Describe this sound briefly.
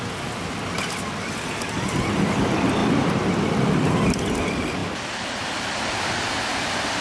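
Steady rushing of river water.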